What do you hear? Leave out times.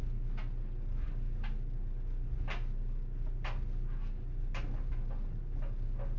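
GE Spacemaker DSKS333E laundry dryer running, with a steady low hum from the tumbling drum and motor.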